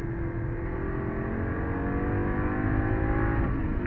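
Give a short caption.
Lamborghini engine heard from inside the cabin, pulling hard on track with its pitch climbing.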